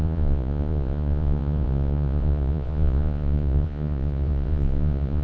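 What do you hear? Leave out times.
Car driving at motorway speed: a steady, heavy low rumble of tyre, engine and wind noise.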